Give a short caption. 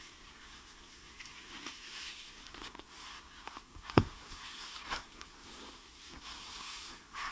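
Hands rustling and smoothing collaged vintage paper in a traveler's notebook.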